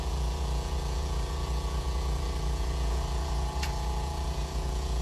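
Air compressor running steadily with a low hum and a regular pulse while it inflates an ATV tire's inner tube. A short click about four seconds in.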